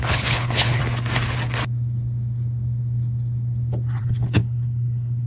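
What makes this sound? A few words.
paper towel, knife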